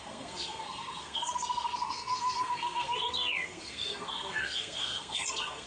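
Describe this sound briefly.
Several birds calling together.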